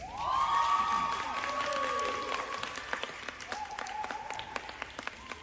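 A small group clapping and cheering, with long high-pitched whoops over the sharp claps. One whoop rises in under half a second in and holds for about two seconds, and a second, lower one follows near the middle. The claps thin out toward the end.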